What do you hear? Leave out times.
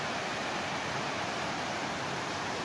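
Waterfall: a steady, even rush of falling water.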